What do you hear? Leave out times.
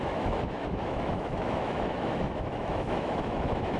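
Heavy, steady wind buffeting the microphone, over the rush and splash of water along a sailboat's hull as it sails heeled through choppy waves.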